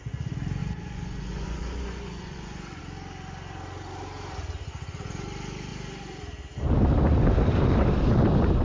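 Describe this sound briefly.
A motor scooter's small engine running at idle with a wavering pitch.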